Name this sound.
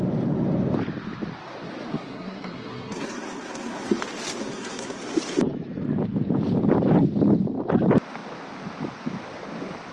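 wind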